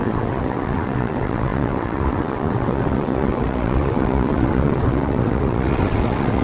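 Steady low outdoor rumble, with a brief rise in hiss about five and a half seconds in.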